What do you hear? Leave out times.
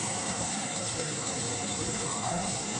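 Lampworking bench torch flame burning with a steady hiss, over a low steady hum.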